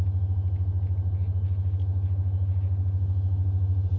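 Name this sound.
low hum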